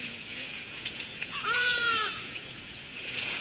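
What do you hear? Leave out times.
Outdoor bush ambience.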